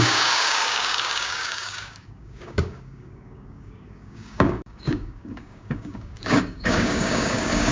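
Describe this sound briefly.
Corded jigsaw running and cutting through a thin plastic storage bin.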